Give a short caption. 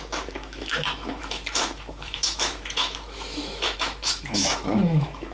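Close-up eating sounds of chicken feet in spicy sauce being chewed and sucked: irregular wet smacks and sharp clicks.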